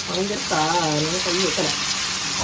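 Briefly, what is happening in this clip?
Fish pieces shallow-frying in oil on flat tawas, a steady sizzle throughout.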